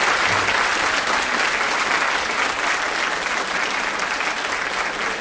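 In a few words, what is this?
applause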